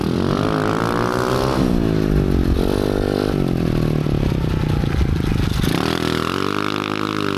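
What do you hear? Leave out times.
Polini 110 pit bike engine being ridden hard, revving up and dropping back again and again, its pitch rising and falling with each burst of throttle.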